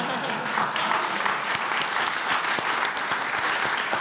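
Audience and panel applauding: steady clapping from many hands that builds up just before and holds at a constant level.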